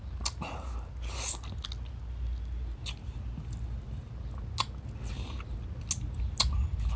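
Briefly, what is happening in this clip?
Close-up mouth sounds of eating a soft, ripe mango: wet sucking, smacking and chewing on the fibrous flesh, with many sharp wet clicks at irregular intervals and a few short slurps.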